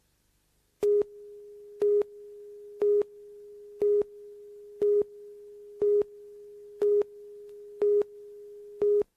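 Videotape countdown leader tone: a steady tone with a much louder beep of the same pitch once a second, nine beeps in all. It starts about half a second in and cuts off near the end.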